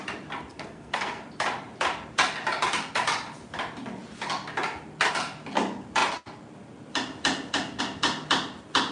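Metal spoon knocking and clinking repeatedly against a plastic blender jar of smoothie, several quick knocks a second. There is a short pause about six and a half seconds in, then a faster run of clinks with a slight ring.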